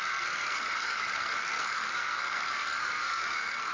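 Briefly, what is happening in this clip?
Quad bike running steadily at speed along a dirt track, heard loud and harsh on the machine's own onboard camera, with a steady high-pitched whine.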